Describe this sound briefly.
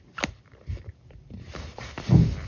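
Hands squeezing and rubbing a soft foam squishy toy: scattered short crackles and fingernail clicks.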